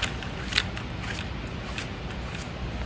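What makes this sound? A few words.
pottery rib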